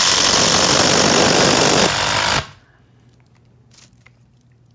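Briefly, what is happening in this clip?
Cordless impact driver with an impact bit, hammering a 4-inch screw into pine.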